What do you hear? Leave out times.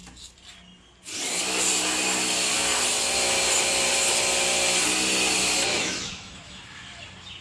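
Electric pressure washer's motor and pump running with a steady whine.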